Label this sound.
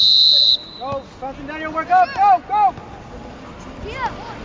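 whistle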